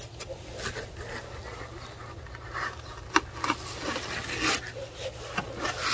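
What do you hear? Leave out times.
Kitchen knife cutting and scraping through a frozen napa cabbage head: irregular crisp crunches and scrapes with short pauses between, the cabbage frozen solid in the hard cold.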